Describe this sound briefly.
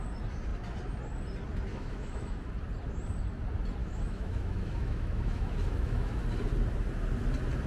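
City street traffic noise: a steady rumble of passing vehicles.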